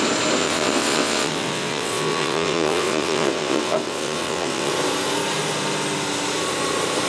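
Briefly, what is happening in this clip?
Caterpillar hydraulic excavator working.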